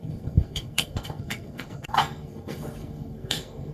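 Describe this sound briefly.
A person chewing a mouthful of salad greens and pork close to the microphone: a string of sharp, irregular clicks and crunches.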